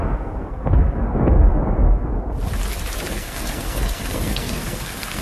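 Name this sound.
thunderstorm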